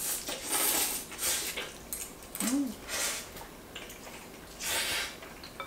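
A person eating cold ramen noodles: repeated short bursts of chewing and slurping, with a short hummed "mm" about two and a half seconds in.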